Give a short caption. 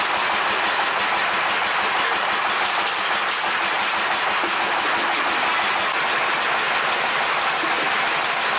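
Deep-frying oil sizzling in a wok of Cambodian donuts over a gas burner: a steady, even crackling hiss that does not let up.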